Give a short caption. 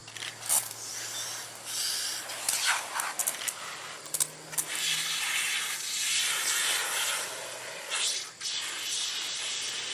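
Garden hose spray nozzle hissing as water sprays onto clothes and skin, rinsing off a mess.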